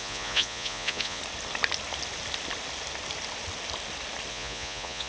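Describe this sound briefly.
Crumb-coated fish fingers deep-frying in hot oil in an iron karahi: a steady sizzling hiss dotted with sharp pops and crackles.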